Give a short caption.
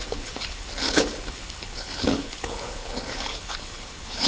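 Small aluminum tube end being rubbed and rotated on fine-grit sandpaper to break the burr off its edge: faint, intermittent scratching, with a few slightly louder strokes.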